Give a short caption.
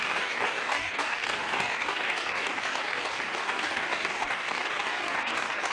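Studio audience applauding steadily.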